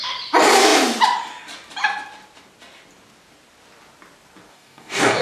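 Muffled laughter and squeals forced out through closed lips from mouths stuffed full of marshmallows, with a loud breathy burst about half a second in and a short high cry soon after. A quiet stretch follows, then another burst near the end.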